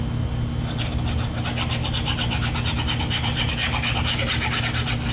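Glue bottle's precision tip drawn along the edge of a cardstock piece while glue is squeezed out: a fast, scratchy ticking that starts about half a second in and stops shortly before the end.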